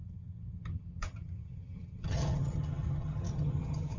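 Philips CD104 CD player's disc tray opening on its linear skate loading mechanism, driven by a freshly fitted loading belt: a couple of clicks about a second in, then a steady motor whirr from a little past halfway as the tray slides out.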